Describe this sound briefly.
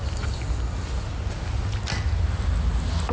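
Knife slicing raw beef liver on a wooden cutting board: soft wet cutting and handling sounds with scattered sharp knocks.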